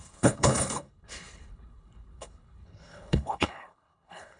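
Kitchen prep on a wooden cutting board: a few short knocks and breathy exclamations, then a chef's knife cutting the end off a yellow squash, with a sharp knock of the blade on the board near the end.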